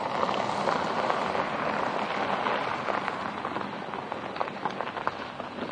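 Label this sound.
tyres on gravel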